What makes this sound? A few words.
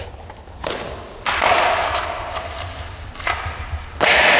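cracks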